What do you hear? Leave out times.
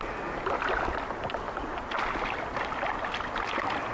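A small hooked fish thrashing and splashing at the water's surface as it is reeled in beside the boat, with scattered small clicks and splashes.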